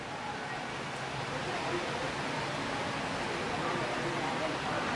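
A steady rushing noise with faint voices in the background.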